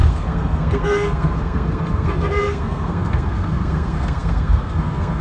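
Two short car horn toots, about a second in and again just over a second later, over the steady low rumble of a car driving.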